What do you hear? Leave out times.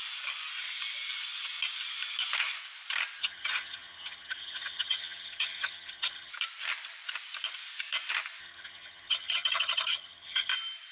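A muddler pressing and grinding herb leaves inside a metal cocktail shaker tin, giving irregular sharp clicks and taps.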